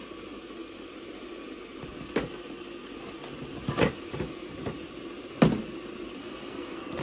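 Lidded rattan basket being opened and closed, with a few short knocks and light handling sounds from the lid and the packets inside, the sharpest knock about five and a half seconds in. A steady hum of room noise runs underneath.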